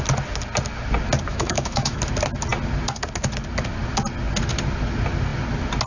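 Typing on a computer keyboard: an irregular run of quick key clicks as a short phrase is entered into a spreadsheet cell.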